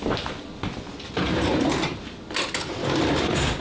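Handling noise: irregular rustling and shuffling as a bowl and spoon are moved about, with a couple of light knocks in the second half.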